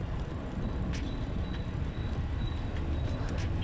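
Low, steady wind and road rumble from a bicycle riding along a road beside traffic, with a few short clicks or rattles about a second in and again near the end.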